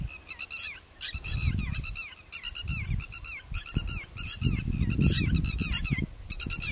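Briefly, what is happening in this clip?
Waterfowl calling.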